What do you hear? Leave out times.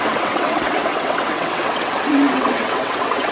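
Shallow rocky stream running, a steady rush and trickle of water over stones.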